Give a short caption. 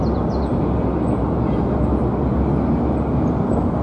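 Steady rumble of city traffic.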